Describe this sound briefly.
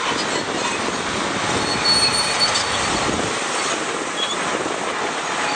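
Shantui crawler bulldozer working: its diesel engine running under load while the steel tracks clank and squeal.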